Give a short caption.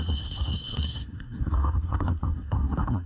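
Scuba regulator breathing underwater.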